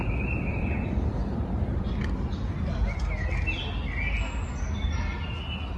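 Small birds chirping in short pitched calls, once near the start and again in a run of several calls later on, over a steady low rumble of outdoor background noise.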